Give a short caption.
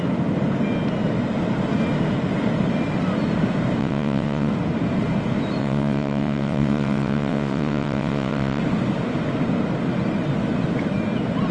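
Steady low rumble of the cruise ship Celebrity Apex's machinery as she sails slowly past.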